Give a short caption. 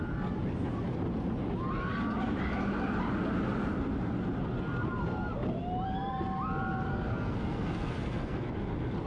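Vekoma Boomerang roller coaster train running the track.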